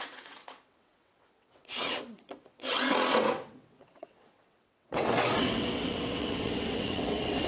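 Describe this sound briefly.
Cordless drill driving screws into a plywood crosscut sled in about five short bursts.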